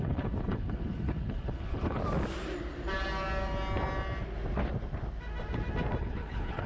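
Vehicle on the move with heavy wind buffeting on the microphone, and a vehicle horn sounding for just over a second about two and a half seconds in.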